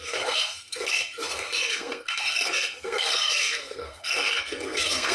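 A steel ladle stirring and scraping thick fried masala around the bottom of a pressure cooker pot, in irregular strokes about once or twice a second. The masala has been fried until the oil separated.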